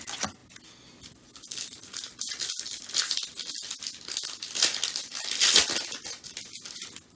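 Trading cards that have stuck together being peeled apart, with faint, irregular tearing and crinkling rasps, busiest in the middle. The card faces are sticky, so the peeling can tear the printed colour off.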